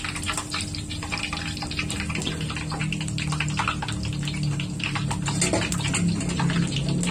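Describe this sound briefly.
Tempeh deep-frying in hot oil in a wok, sizzling steadily, with a few sharp clicks of a metal skimmer.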